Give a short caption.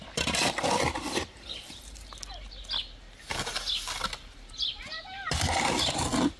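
Goats bleating.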